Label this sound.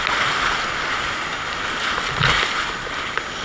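river rapid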